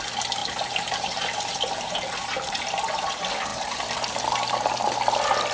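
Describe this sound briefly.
Water running steadily from a faucet and a hose, pouring and splashing into the metal funnels and copper basins of a metal fountain sculpture.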